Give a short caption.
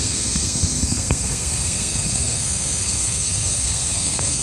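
Steady high-pitched hiss of a summer insect chorus.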